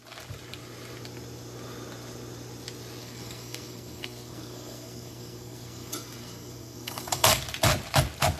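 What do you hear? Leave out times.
Large kitchen knife cutting through a half head of green cabbage on a wooden cutting board.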